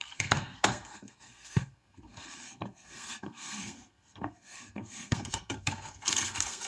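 Paper rubbing and scraping under an Epson XP-2100 print head as the clogged nozzles are wiped clean, mixed with light clicks and knocks from the plastic carriage being handled. The scratchy rubbing grows denser near the end.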